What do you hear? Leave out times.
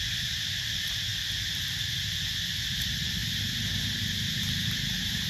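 Steady high-pitched insect chorus of a forest.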